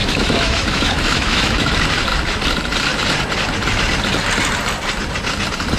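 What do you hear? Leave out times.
Steady rolling and wind noise of a bicycle ride along a brick-paved street.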